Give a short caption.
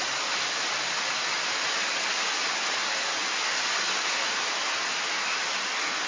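Heavy rain downpour pouring onto a city street, a steady dense hiss that swells gently now and then.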